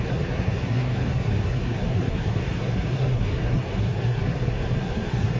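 Inside a Jeep driving on a snow-covered road: a steady rumble of engine and tyres, with no change in pace.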